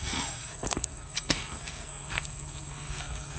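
Footsteps through grass and leafy undergrowth, a few scattered crackles, over a steady high insect drone.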